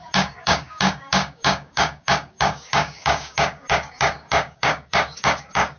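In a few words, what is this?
mallet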